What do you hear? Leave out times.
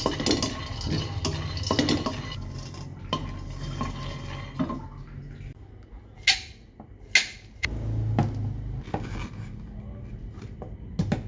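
Raw peanuts rattling and scraping in a stainless steel wok as they are stirred with a wooden spatula, being dry-roasted.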